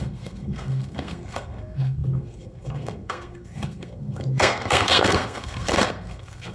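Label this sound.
playing cards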